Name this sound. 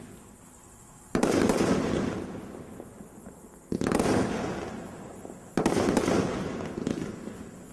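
fireworks cake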